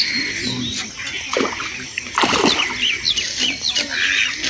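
A hooked fish splashing and thrashing at the water's surface as it is played in close to the bank, loudest about halfway through. Small birds chirp throughout.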